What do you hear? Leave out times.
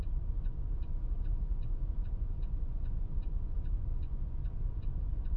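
Semi-truck diesel engine idling, a steady low rumble heard from inside the cab.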